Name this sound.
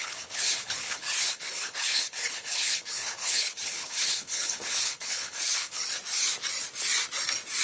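file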